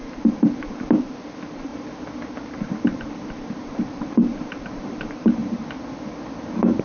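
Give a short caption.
Djungarian hamster nibbling a millet spray in a ceramic food bowl: about eight sharp, irregular clicks and knocks as seeds crack or the bowl is bumped.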